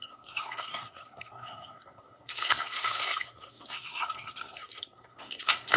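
Water poured from a steel tumbler into a pressure cooker of rice and gravy, splashing in three separate pours: at the start, about halfway through and near the end.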